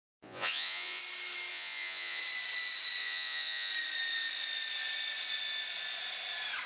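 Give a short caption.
Metabo BE 75-16 750 W electric drill with a Torx bit driving a 10 × 270 mm screw into a pine beam.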